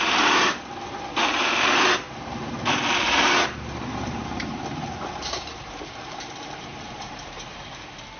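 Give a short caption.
Electric motor with saw discs on its shaft cutting slots into a PVC borewell casing pipe.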